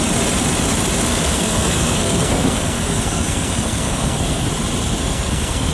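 Modified tractor's diesel engine running at road speed, a loud, steady rush of engine, exhaust and wind noise. It cuts off abruptly near the end.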